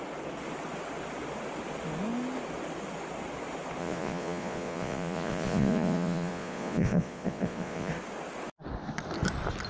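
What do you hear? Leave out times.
Small mountain stream running steadily over rocks and gravel.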